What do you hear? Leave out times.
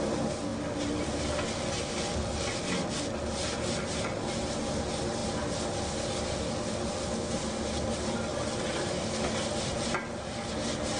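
Two metal spatulas scraping and clacking on a flat-top griddle as fried noodles are tossed, with the noodles sizzling, over a steady low hum.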